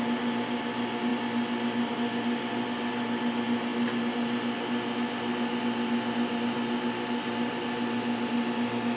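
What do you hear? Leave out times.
A steady electrical or machine hum with a constant hiss, holding several fixed tones with the strongest low down. It runs unchanged throughout.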